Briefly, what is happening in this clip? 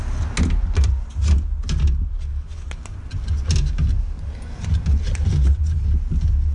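Plastic radiator fan and shroud being worked into place in the engine bay, knocking and scraping against surrounding parts in many irregular sharp clicks and knocks over a steady low rumble.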